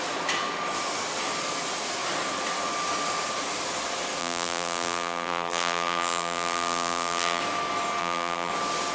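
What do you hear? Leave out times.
Electro-hydraulic die forging hammer working hot steel: a steady high whine over constant shop noise.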